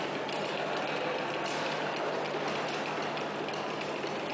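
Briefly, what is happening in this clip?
Quick, overlapping knocks and clacks of office stamps striking paper on a desk, mixed with paper being handled, heard through the speakers of a video installation in a gallery room.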